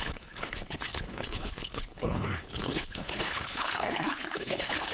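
Hand-cranked ice auger boring through river ice: a steady, crunching scrape of the steel cutting blades chipping the ice as the brace is turned. The driller reckons the blades are being ruined.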